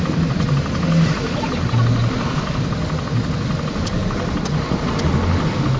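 Engine and road noise of a Mercedes Sprinter van's diesel, heard from inside the cab as it moves slowly through town traffic: a steady low rumble.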